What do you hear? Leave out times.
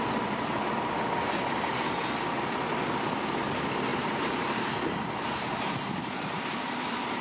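Elevated subway train running loudly past on the steel el structure, with a steady whine over its rumble.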